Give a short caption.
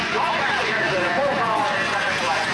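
Several single-cylinder grasstrack racing motorcycles at race speed, their engines revving up and down as they race round the track, with voices mixed in.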